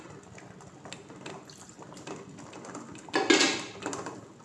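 Milk poured from a cup into melted chocolate in a steel bowl: a short splashing pour about three seconds in, with faint taps of metal on steel before it.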